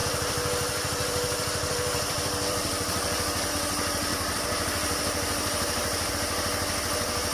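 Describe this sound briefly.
Kirloskar 15 HP stationary diesel engine running steadily, belt-driving a band sawmill as the blade cuts through a log.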